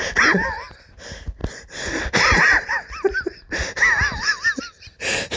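A person in a helpless laughing fit: high, wavering, wheezing laughs in four or five bouts, broken by gasping breaths.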